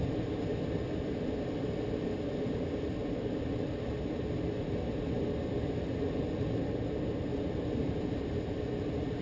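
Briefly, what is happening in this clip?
Steady rush of air over the canopy of a light aircraft gliding with its engine stopped and the propeller standing still.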